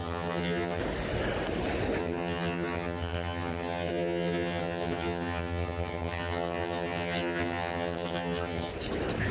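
Wind buffeting the microphone over waves washing at the shore, swelling and easing in a rough, uneven noise.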